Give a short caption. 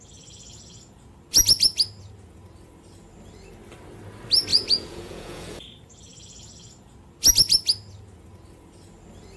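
Siri-siri songbird singing.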